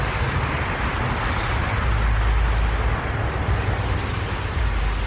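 Steady low rumble of vehicle engines running, with wind buffeting the microphone and swelling about one and a half seconds in.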